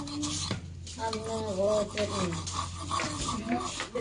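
A knife blade scraped back and forth against a sickle blade to sharpen it: metal grating on metal, with a few sharp clicks. A voice is heard briefly in the middle.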